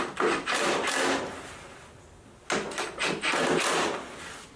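Cordless drill running in two bursts of about a second each, driving bolts into the underside of a lawn mower's deck.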